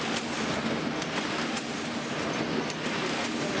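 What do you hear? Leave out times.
Sheet-fed printing press running: a steady mechanical clatter with repeated sharp clicks from its moving parts.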